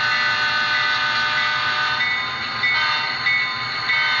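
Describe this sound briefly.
HO-scale Athearn GP39-2's Soundtraxx Tsunami sound decoder sounding an EMD diesel air horn in a series of long blasts with a short one, the grade-crossing pattern, over a rapidly ringing bell.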